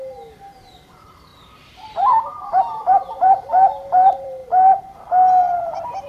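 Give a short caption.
Zebra dove (Bangkok-type perkutut) cooing: softer rolling, gliding coos.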